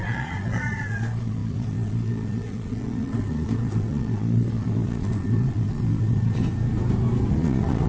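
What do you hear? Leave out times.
A steady low hum.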